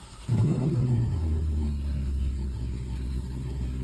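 Ferrari F8's twin-turbo V8 starting up: a brief crank, then the engine catches about half a second in with a rev flare that rises and falls, and settles into a steady idle.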